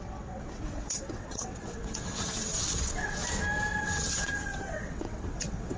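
A rooster crowing once in the background, one long call held for about two and a half seconds, starting about two seconds in. A few sharp clicks, the loudest about a second in.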